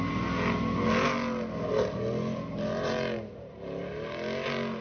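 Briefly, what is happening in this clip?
Pickup truck engines revving hard and falling back again and again while the trucks spin donuts, tyres squealing and skidding on the asphalt. The squeal comes and goes over the engine noise.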